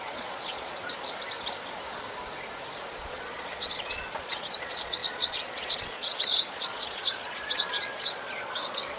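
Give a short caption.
Birds calling.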